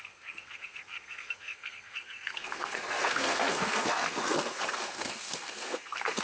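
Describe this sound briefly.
Carmine bee-eaters calling as a colony, a dense run of short chirps.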